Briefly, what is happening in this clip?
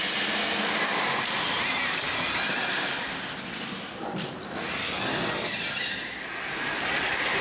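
KTM Freeride E electric dirt bike riding hard on loose ground.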